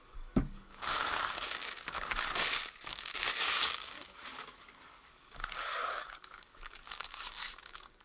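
Foil card-pack wrappers being torn open and crumpled by hand, in spells of crinkling. A sharp tap just under half a second in.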